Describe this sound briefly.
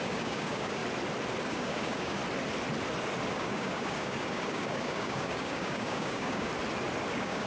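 River water rushing steadily past a large rock, an even, unbroken rushing.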